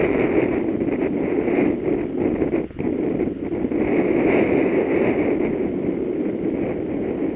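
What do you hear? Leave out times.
Bicycle on the move.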